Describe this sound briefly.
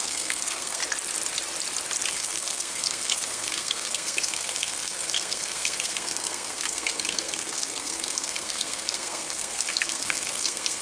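Chapli kabab patties shallow-frying in hot oil in a small pan: a steady sizzle with fine spitting crackles.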